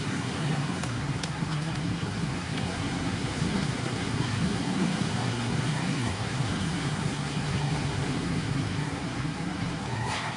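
Steady low rumbling outdoor background noise, with a few faint clicks about a second in and again near the end.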